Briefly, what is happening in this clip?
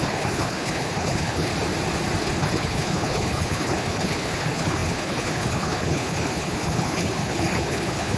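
Shallow mountain stream rushing steadily over rocks and through the arches of a low stone footbridge, a continuous even wash of water.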